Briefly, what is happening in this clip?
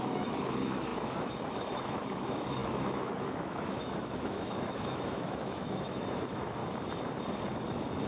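Royal Navy AW101 Merlin helicopter hovering: the steady sound of its three turboshaft engines and main rotor, with a constant high whine running over it.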